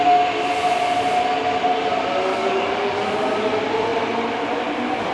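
The Mitsubishi late-type GTO-VVVF inverter and traction motors of a Yokohama Municipal Subway 3000A-series train, whining as it pulls away. The whine is several steady tones at once, and the lower tones glide upward partway through as the train gathers speed, over the rumble of the running train.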